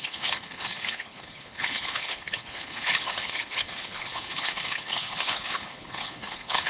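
Footsteps on a forest trail: irregular light knocks and crunches of steps, over a steady high-pitched hiss.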